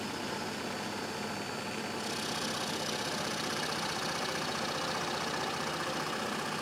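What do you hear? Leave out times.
Homemade scroll saw running steadily, its blade sawing up and down through thin plywood along a curved line.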